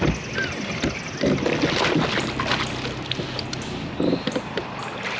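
Irregular light knocks and clicks of tackle and handling on a bass boat while a small fish is reeled in, with a low thump about a third of a second in.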